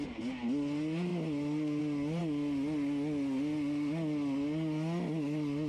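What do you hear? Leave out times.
Enduro dirt bike engine running under throttle, its pitch wavering up and down as the rider works the throttle on the trail.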